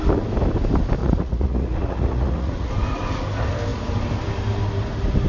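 Okamoto Monster amusement ride in motion, heard from aboard a spinning gondola: a steady low mechanical rumble from its hydraulically driven arms, with a run of knocks and rattles between about half a second and one and a half seconds in.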